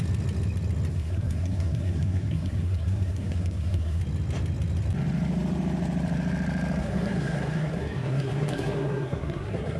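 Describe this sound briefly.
Performance car engines running loud and steady at close range.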